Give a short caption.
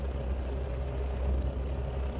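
Steady low rumble of a vehicle's engine and road noise while driving downhill, with no break.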